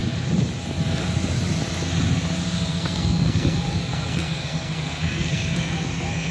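Steady engine drone: an even low hum with a few held tones. It follows a brief burst of louder noise right at the start.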